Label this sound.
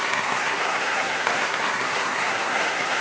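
applause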